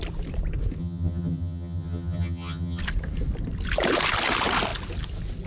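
A bass splashing into the water beside a kayak as it is released, a loud splash about three and a half seconds in that lasts close to a second.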